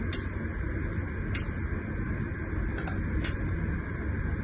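Computer mouse clicking, about half a dozen sharp clicks at uneven intervals, over a steady low hum.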